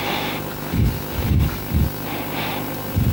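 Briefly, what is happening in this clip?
A handheld whiteboard eraser wiped across the board in several short scrubbing strokes, with soft low thumps in between.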